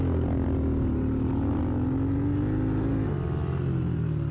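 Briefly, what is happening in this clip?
Honda CRF110 pit bike's small single-cylinder four-stroke engine being ridden hard, its pitch repeatedly rising and falling as the throttle is opened and rolled off.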